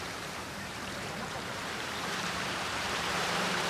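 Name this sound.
sea waves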